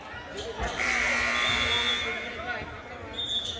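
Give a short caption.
Basketball game in a gymnasium: a ball dribbling on the hardwood floor and spectators' voices echoing in the large hall.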